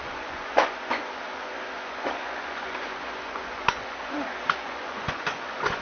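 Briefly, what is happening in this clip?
Scattered light knocks and clicks, about half a dozen.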